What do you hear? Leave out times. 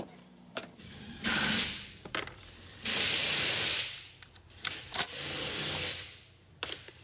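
A power tool running in short bursts, backing out 10 mm bolts one after another.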